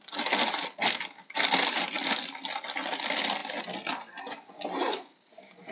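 Thin clear plastic packaging crinkling and crackling as a figure part is worked out of its bag, loud and irregular, dying down about four and a half seconds in.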